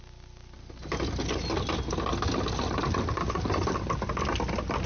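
A two-horse team pulling a wooden wagon: a dense, irregular clatter of hooves and rattling wagon that starts suddenly about a second in, after faint hum.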